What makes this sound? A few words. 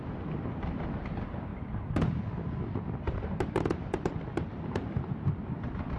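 fireworks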